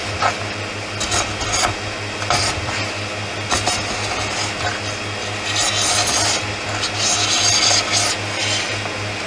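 Fingertips rubbing and scraping leftover residue off a 3D printer's metal print bed in short scratchy strokes, growing busier and louder from about five and a half seconds in.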